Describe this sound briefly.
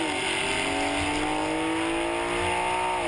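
Infiniti G37S's V6 engine making a full-throttle drag strip pass.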